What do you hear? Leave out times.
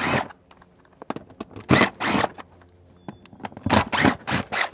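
DeWalt 20V cordless impact driver backing screws out of a metal pipe boot's flange on a metal roof panel, one screw at a time.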